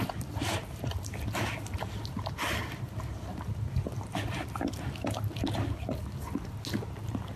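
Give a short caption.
Siberian husky mother licking her newborn puppy: an irregular run of short wet licking and smacking clicks.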